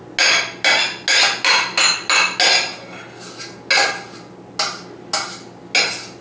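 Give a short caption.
A spoon scraping and knocking against the inside of a stainless steel pot as cooked brown rice is scooped out, in a run of sharp strokes.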